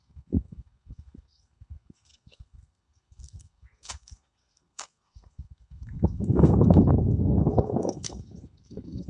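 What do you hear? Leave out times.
Half-moon edging tool being pushed into turf and soil, slicing through the grass.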